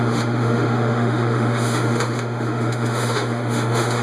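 Steady low mechanical hum of a running motor, with a few faint rustles about halfway through.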